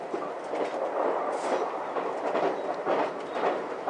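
Inside the front car of a JR West 283 series "Ocean Arrow" electric train under way: a steady running rumble, with wheels clicking and knocking over the rail joints a few times a second at irregular intervals.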